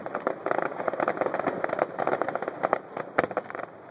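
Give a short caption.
Fireworks display: a continuous, rapid crackling of many small pops.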